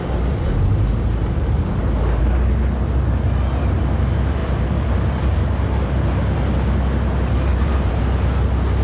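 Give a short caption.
Ferry's engine running with a steady low rumble under a wash of wind and water noise.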